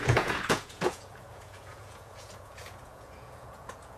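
A quick run of knocks and clicks in the first second, then a steady faint background hiss.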